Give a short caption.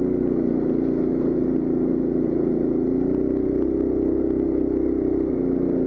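Coleman CT200U mini bike's 196cc single-cylinder four-stroke engine running under throttle while riding, its speed rising and dropping slightly a few times as the throttle changes.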